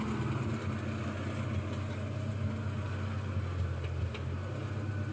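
Suzuki four-wheel-drive off-roader's engine running steadily at low revs while the vehicle creeps slowly forward.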